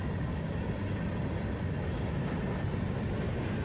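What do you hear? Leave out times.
Freight train of hopper, tank and container cars rolling past at trackside: a steady, even rumble of steel wheels on the rails, with wheel clicks over it.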